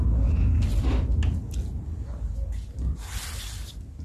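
A knife cutting into the side of a sponge cake: a few short scraping strokes, then a longer, louder scrape near the end.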